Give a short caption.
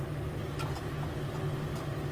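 A steady low rumble, with a few faint light clicks scattered through it, such as a spatula tapping a frying pan while a cream sauce is stirred.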